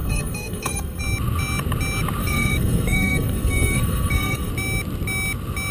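Paragliding variometer beeping in short, evenly spaced tones, about two to three a second, over a steady rush of wind on the microphone; the beeping is the signal that the glider is climbing in lift. A little after half a second in, the beeps slow slightly and drop a little in pitch.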